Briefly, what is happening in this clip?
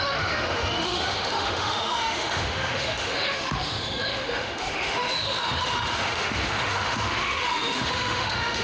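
Voices of spectators and players during a basketball game.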